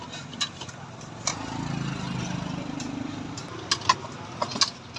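Scattered clinks and taps of bowls and utensils being handled at a noodle stall, over a low engine hum that swells in the middle and fades again.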